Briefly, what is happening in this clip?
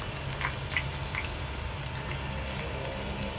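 A cat licking a paste treat from a squeezed stick pouch: faint, irregular wet tongue clicks and smacks over a low steady hum.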